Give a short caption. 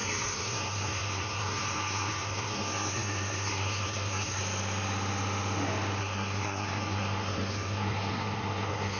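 Engine of a rail-mounted track maintenance machine running steadily at idle-like speed, a constant low hum.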